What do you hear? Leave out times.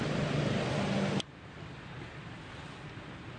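Motor traffic: a motorbike engine swells past.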